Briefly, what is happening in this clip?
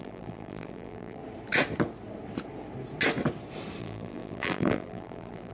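Plastic squeeze bottle of mayonnaise squirting onto a bun in short spurts. There are four bouts of spurts, most of them in quick pairs.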